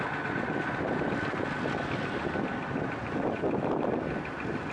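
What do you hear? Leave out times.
Engines of small Thai-built farm tractors running steadily as they drive along a road, with a steady high whine over the engine note.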